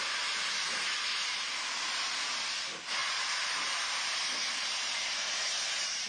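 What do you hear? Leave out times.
Steam locomotive venting steam.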